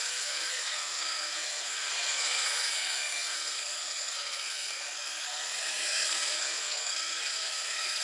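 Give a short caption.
Tamiya TT-01 radio-controlled car's brushed Light-Tune electric motor and drivetrain whining at a steady high pitch, with tyre hiss on concrete.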